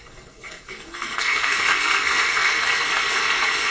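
Audience applauding, the clapping swelling in about a second in and then holding steady.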